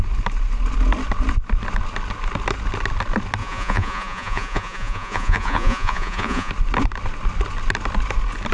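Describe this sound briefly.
Dirt bike engine revving up and down as it rides a muddy, rutted woods trail, with many sharp knocks and rattles from the bike bouncing over roots and ruts.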